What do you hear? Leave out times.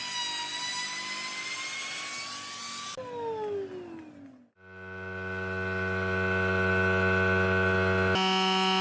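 Handheld trim router running at speed as it routs the edge of a wooden chair's armrest; its high whine dips in pitch as the bit takes load and recovers.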